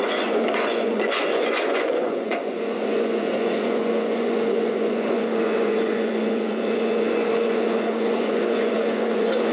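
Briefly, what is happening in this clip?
Leach 2R-II rear-load garbage truck running with a steady hum while a steel half-yard container of demolition waste is tipped into its hopper.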